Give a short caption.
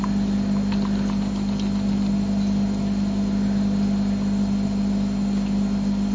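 Steady mechanical hum of an aquarium pump running.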